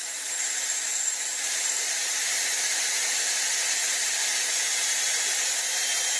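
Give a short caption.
Cordless drill running steadily, its spinning bit or attachment working against a small metal part.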